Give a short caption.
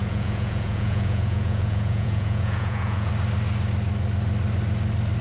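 Diesel engines of CSX road locomotives running with a steady low drone as a slow coal train approaches.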